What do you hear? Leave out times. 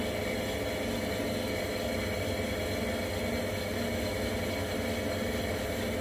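Hafco centre lathe turning a high-tensile steel hydraulic cylinder piston, the carbide insert tool cutting the steel with a steady whine over the lathe's running drone.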